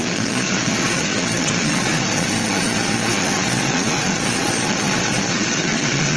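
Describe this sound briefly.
Steady rush of water churning in a wet bench's quick dump rinse (QDR) tank during its rinse cycle.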